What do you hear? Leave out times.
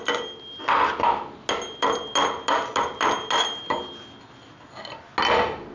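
Chipping hammer striking a steel angle-iron bracket to knock the slag off a dual shield flux-core weld.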